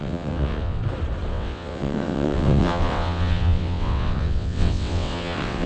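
Wind rushing over the microphone of a skier's camera during a downhill run, mixed with skis scraping and chattering over chopped-up, crusty snow. The rush swells about two seconds in and again near the end as the skier turns.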